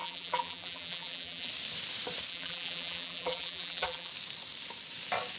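Zucchini and onion sizzling in hot oil as they are stir-fried in a pan, with a utensil knocking against the pan about six times.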